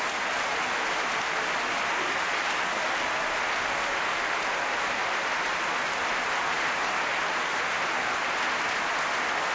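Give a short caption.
Sustained applause from an audience: steady, dense clapping that keeps up without a break.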